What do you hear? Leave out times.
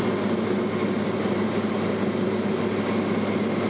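Cessna Silver Eagle's turboprop engine and propeller droning steadily in flight, heard inside the cabin as a loud, even hum with a faint high whine above it.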